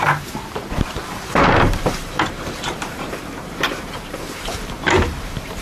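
Old wooden shed door knocking and bumping as it is handled: several short, sharp knocks, the loudest about one and a half seconds in and another near the end.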